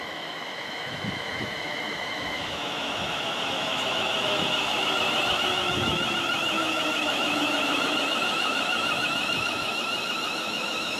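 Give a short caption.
Siemens Desiro Class 350 electric multiple unit running into the platform, its traction motors whining in several high steady tones, with a lower tone gliding down as it slows.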